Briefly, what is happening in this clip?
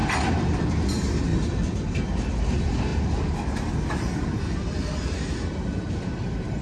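Wheeling & Lake Erie freight train cars rolling past: a steady low rumble with wheels clacking over rail joints, slowly fading.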